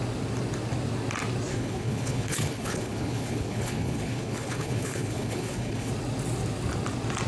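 A few faint clicks and ticks of rosary beads being laid against a coaster mold, the sharpest about one, two and seven seconds in, over a faint steady hum.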